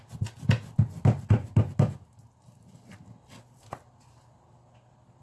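Palms slapping a disc of bulgur kubba dough flat on a plastic sheet: a quick run of pats, about four a second, that stops about two seconds in. Fainter handling and a single click follow as the disc is lifted.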